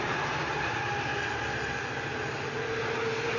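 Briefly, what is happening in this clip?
Sydney Trains electric train running on the tracks, a continuous rumble of wheels and running gear.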